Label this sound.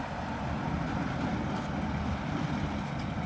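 diesel locomotive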